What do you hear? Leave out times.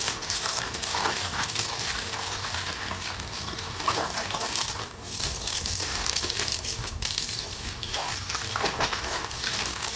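Garden hose water spraying and splashing into a plastic kiddie pool, with irregular louder splashes as a dog bites and laps at the jet.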